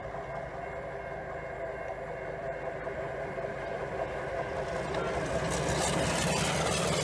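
Diesel-electric locomotive running light engine as it approaches, its engine drone growing steadily louder over the last few seconds, heard from inside a car.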